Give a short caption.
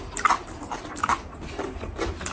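Close-up eating sounds: irregular wet smacks and clicks of chewing from a man eating rice and arbi-leaf sabji by hand, and a kitten eating from the same banana leaf.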